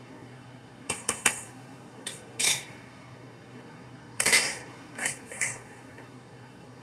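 Stainless steel saucepan and lid clinking and clattering: a run of short, sharp knocks in two clusters, the loudest about halfway through, as the pan of baby food is stirred and the lid is handled and set on the pan.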